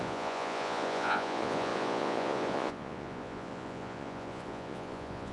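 Steady wash of ocean surf, with wind buffeting the microphone. The level drops abruptly about two and a half seconds in.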